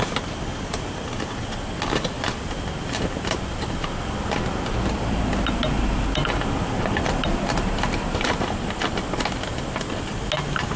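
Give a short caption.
Origami paper crinkling and rustling as fingers crease and fold it: irregular small clicks and crackles, with a few sharper snaps of the paper.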